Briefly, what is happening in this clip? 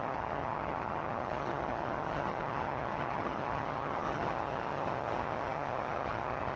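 Loud, steady jet-engine roar of a narrowbody Airbus airliner touching down and rolling out on the runway.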